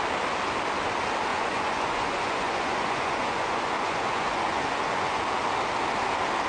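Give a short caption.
Steady rushing of running water, an even noise with no breaks.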